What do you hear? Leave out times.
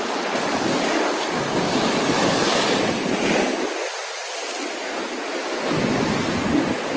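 Ocean swell breaking and washing over a rock ledge.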